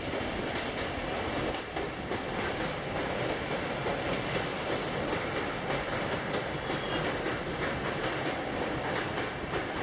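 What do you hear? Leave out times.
Passenger train running at speed, heard from a coach doorway: a steady rumble with the wheels clacking over rail joints.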